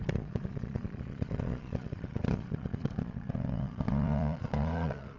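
Small trials motorcycle engine running at low revs with short sharp ticks and knocks, the throttle blipped twice in quick rising revs near the end as the bike picks its way over rough ground.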